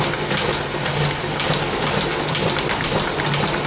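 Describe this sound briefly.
Evolution R255MTS table saw.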